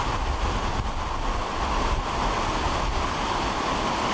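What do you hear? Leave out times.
Swollen floodwater rushing and splashing through a debris-choked metal grille: a loud, steady rush of water.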